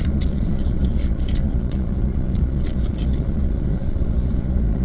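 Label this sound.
candy packaging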